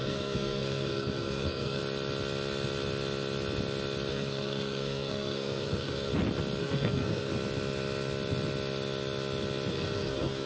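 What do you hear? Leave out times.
VéloSoleX moped's small single-cylinder two-stroke engine running at a steady cruising speed, an even buzz that holds one pitch.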